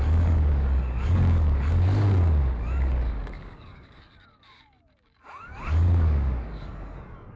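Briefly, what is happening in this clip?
E-flite Turbo Timber Evolution's electric motor and propeller whining close to the microphone, the pitch rising and falling with several short surges.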